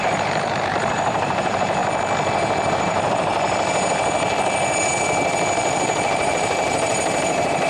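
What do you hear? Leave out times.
PZL Mi-2 helicopter's twin turboshaft engines and rotors running steadily and loudly with a high turbine whine, as it hovers low and descends to land.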